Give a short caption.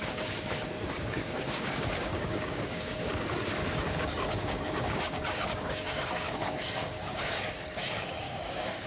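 Yamasu mini pressure washer running, its pump motor humming steadily under the hiss of the high-pressure water jet striking the motorcycle and the tiles. The spray noise swells and dips as the jet is moved.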